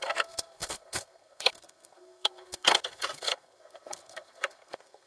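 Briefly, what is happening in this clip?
Light metallic clicks and jingles from bicycle spokes and brass nipples handled against a Mavic 517 rim, as nipples are threaded onto the spoke ends while a wheel is laced. The clicks come singly and in small clusters at irregular intervals.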